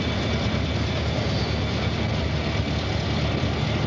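Burlington Northern EMD F-unit diesel locomotives running as they move through the yard, a steady low engine rumble.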